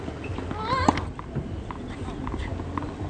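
A person's voice gives two short wavering cries on a tennis court, the second rising in pitch, followed by a few faint light taps.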